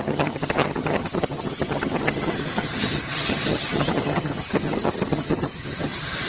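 Wind buffeting the microphone in irregular gusts aboard a moving boat, over the low rumble of the boat's engine and the water.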